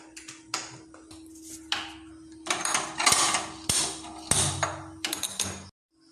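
Aluminium pressure cooker being handled: a run of sharp metal knocks and clicks as the lid is fitted, then louder scraping and clattering as it is locked and set down on the gas stove. A low steady hum runs underneath, and the sound cuts off abruptly near the end.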